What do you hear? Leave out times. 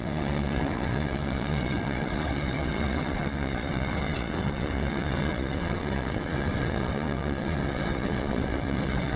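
Freight locomotive's air horn sounding for a road crossing.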